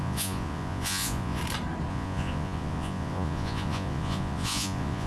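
Handling of plastic drink bottles and a small packet at their necks: a few sharp plastic clicks and taps, spread out, over a steady low hum.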